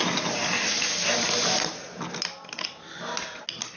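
A toy train being played with on a wooden track: a steady whirring hiss for about two seconds that stops with a sharp click, then scattered light clicks and knocks of the toy and track pieces.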